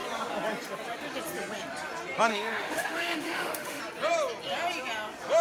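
Party guests chattering at once, several voices overlapping, with a few louder voices rising above the babble, one about halfway through and one at the end.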